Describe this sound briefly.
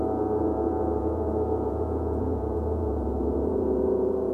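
Large gong played softly with felt-headed mallets: a dense, sustained wash of overlapping tones, from a low hum up to a bright ring, swelling gently with no sharp strikes standing out.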